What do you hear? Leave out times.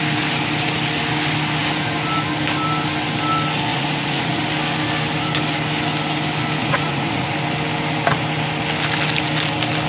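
Shredded cabbage and carrots sizzling in a frying pan under a steady hum.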